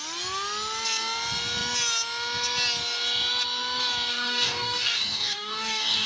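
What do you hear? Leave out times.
Electric hand planer planing a wooden boat plank.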